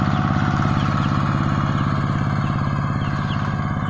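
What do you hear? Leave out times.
Engine of a small homemade farm tractor running steadily under load while ploughing.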